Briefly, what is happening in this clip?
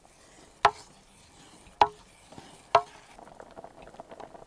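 Wooden spoon stirring thick corn porridge in a pot that is bubbling at the boil. The spoon knocks sharply against the pot.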